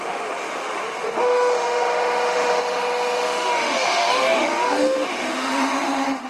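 Rally car engine held at steady high revs, then dipping about three and a half seconds in and climbing again as the car launches and accelerates hard, with a gear change about a second later. It passes close, and the sound drops away near the end.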